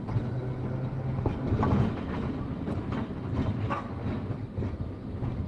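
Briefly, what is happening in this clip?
Narrow-gauge electric tramcar running along the track: steady rumble with a low motor hum that rises and fades several times, and irregular sharp clicks of the wheels over rail joints and points.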